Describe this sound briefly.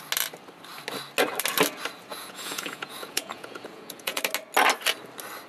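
Irregular metallic clinks, knocks and rattles as the cast-iron apron of a Boxford lathe and its half-nut parts are handled and set down on a workbench.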